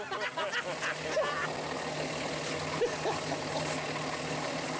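Jeep Cherokee's engine idling steadily while it sits stuck in mud, with short voice-like calls and a few knocks around the middle.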